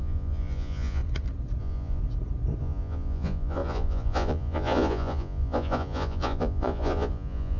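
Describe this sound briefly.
Trading cards being handled on a table.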